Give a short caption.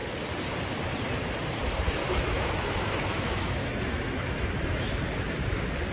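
Steady rush of a creek running high after heavy rain.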